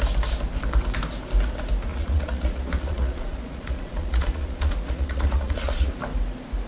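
Typing on a computer keyboard: quiet, irregular key clicks, thinning out near the end, over a low steady hum.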